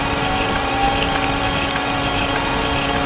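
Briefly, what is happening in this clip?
A steady mechanical hum with constant noise underneath and a few faint clicks.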